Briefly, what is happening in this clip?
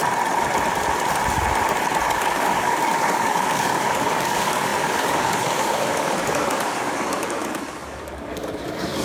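Accucraft C38 gauge 1 live-steam model locomotive running with its train on garden railway track.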